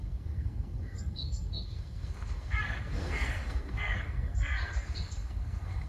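A crow cawing in a run of harsh calls starting about two and a half seconds in, with a few faint, high chirps from a small bird shortly before, over a steady low background rumble.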